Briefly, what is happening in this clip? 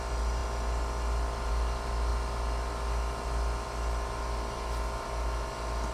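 Steady low electrical hum with a few faint steady tones and no distinct events: mains-type hum as room tone.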